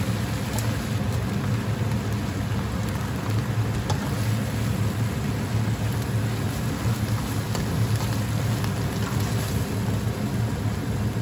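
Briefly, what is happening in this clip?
Stir-frying in a non-stick wok: a steady sizzle over a low hum.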